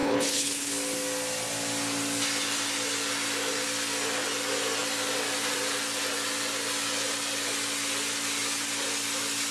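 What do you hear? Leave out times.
Drywall texture hopper gun spraying texture mud onto a ceiling.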